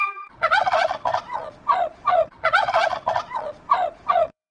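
Male turkey gobbling: two long runs of rapid, warbling gobbles back to back, stopping about half a second before the end.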